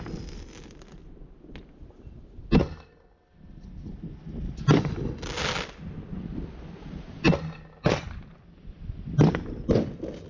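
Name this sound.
fireworks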